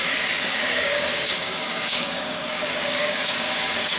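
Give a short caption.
Jumbo-roll toilet paper cutting machine running: a steady whirring hum and hiss.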